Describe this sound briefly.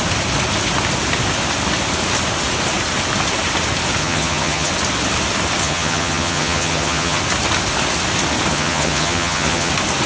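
Heavy rain and hail pelting down: a dense, steady hiss with scattered sharp ticks of hailstones striking.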